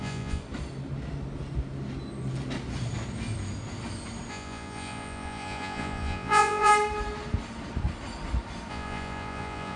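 NYC subway R160 train rolling into a station with a steady low rumble. About six seconds in its horn gives two short toots, with a few low wheel thumps just after.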